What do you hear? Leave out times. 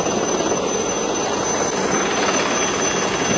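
HAL Chetak helicopter in flight.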